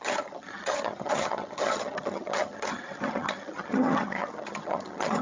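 Ratchet wrench clicking in quick, uneven runs as a 17 mm engine-mount bolt on a Citroën 2CV is run in by hand, not yet tightened, with a duller metal knock about three and a half seconds in.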